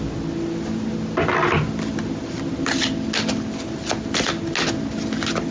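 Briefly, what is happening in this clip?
Tarot cards handled on a tabletop as they are picked from the deck and laid out: a quiet run of irregular clicks and snaps.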